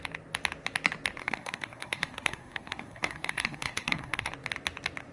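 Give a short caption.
Typing on a Tiger80 Lite mechanical keyboard fitted with lubed KTT Chalk switches.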